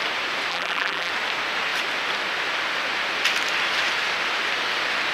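Steady faint hiss with a few soft clicks and rustles, the loudest about three and a half seconds in: a white-tailed deer's hooves stepping on dry leaf litter close by.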